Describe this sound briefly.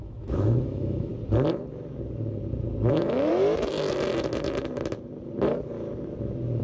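Modified 6.0-litre V8 of a Holden Caprice, breathing through long-tube headers and a full 3-inch Xforce X-pipe exhaust with cutouts, idling steadily between throttle blips.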